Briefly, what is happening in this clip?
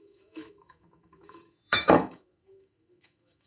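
Glass jar and kitchenware being handled on a plate and wooden cutting board: light knocks and clinks.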